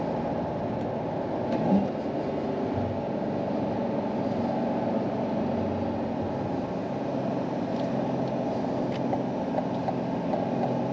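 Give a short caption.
Chevrolet Corvette C8's V8 running at a steady cruise under road and tyre noise, heard from inside the cabin.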